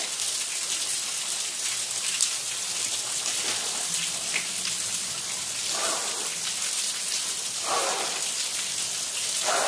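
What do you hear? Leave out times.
Steady splashing hiss of a small waterfall's water falling onto the rock and wet sand below the overhang.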